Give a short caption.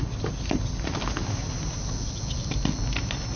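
Dyed gym chalk chunks crumbled and squeezed by hand: scattered crisp crunches and cracks over a soft gritty rustle of chalk grains.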